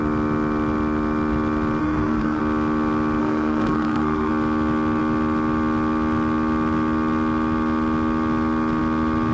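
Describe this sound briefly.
Honda Monkey 125's air-cooled single-cylinder engine held flat out at a steady pitch in top gear during a top-speed run, with wind rushing over the microphone.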